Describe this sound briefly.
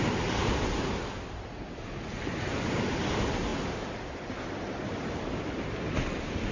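Ocean surf washing onto a sandy beach and breaking on rocks, rising and falling in swells.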